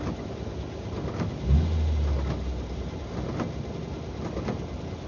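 Rain and windscreen wipers on a stationary car: a steady hiss with a tick about once a second as the wipers sweep. A low engine drone comes in about one and a half seconds in and drops away after a second or so.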